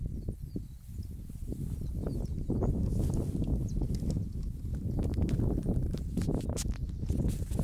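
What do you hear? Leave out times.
Gusty wind buffeting the microphone.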